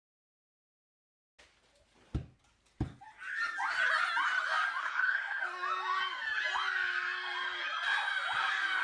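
Silence, then two sharp thumps about half a second apart, after which several high voices break into excited shrieking, screaming and laughing together.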